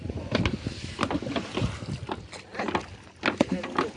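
Irregular knocks and thumps on a wooden fishing boat as a fish net and its rope are hauled in by hand over the side.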